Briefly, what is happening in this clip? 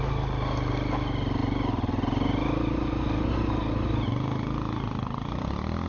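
Yamaha Grizzly ATV engine running under changing throttle.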